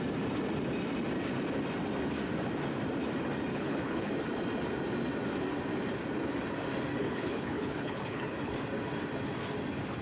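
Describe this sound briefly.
Freight cars of a mixed freight train rolling past close by: a steady rumble and clatter of wheels on the rails.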